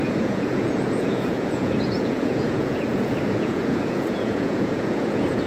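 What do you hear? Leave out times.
Steady rushing of river water, with a few faint, short bird chirps scattered over it.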